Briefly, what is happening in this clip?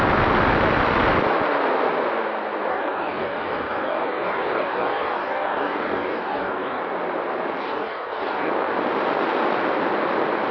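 Onboard sound of a radio-controlled Cessna 188 model plane in flight.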